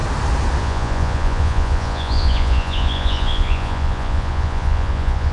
all the mornings of the ... - may 6 2013 mon
Maribor, Slovenia